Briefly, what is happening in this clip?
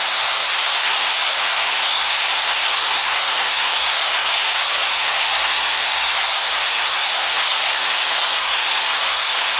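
Waterfall and white-water river rapids rushing in a steady, unbroken hiss.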